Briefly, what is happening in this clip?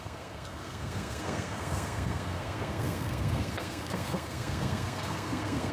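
Outdoor street ambience.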